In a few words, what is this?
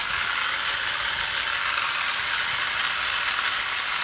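hand spreader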